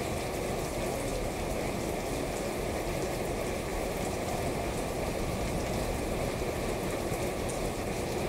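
Steady rain falling on a wet street, with many small drop ticks close by from rain hitting the umbrella fabric over the microphone.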